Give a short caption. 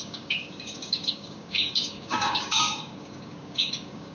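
Hot oil sizzling around chicken being deep-fried in a steel wok, with scattered crackling pops as the chicken is lifted out on a metal slotted spatula.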